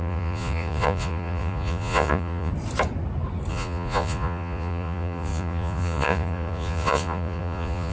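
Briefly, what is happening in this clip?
Chef's knife chopping peeled sweet potato on a wooden cutting board: about seven sharp knocks at irregular spacing.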